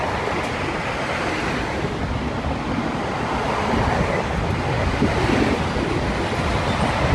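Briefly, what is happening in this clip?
Road traffic noise from vehicles passing on the road, mixed with wind buffeting the phone's microphone, growing slowly louder.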